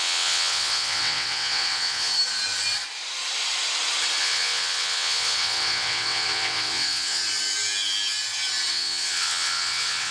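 Angle grinder with a cut-off disc cutting through 42 mm steel water pipe, a continuous grinding noise with a brief dip about three seconds in.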